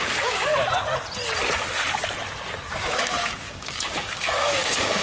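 People wading knee-deep through a muddy stream: legs splashing and sloshing through the water in irregular strokes.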